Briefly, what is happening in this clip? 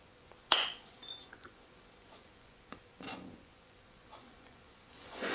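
Small metal-and-glass clicks and clinks.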